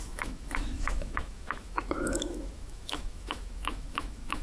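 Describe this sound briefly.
Close-miked ASMR clicking.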